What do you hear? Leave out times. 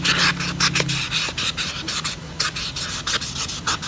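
Imagine Ink marker scribbling back and forth on a colouring-book page: soft, rapid rubbing strokes of the felt tip on paper, with short pauses between bursts of colouring.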